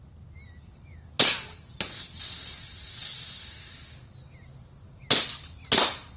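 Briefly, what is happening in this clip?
Pistol shots.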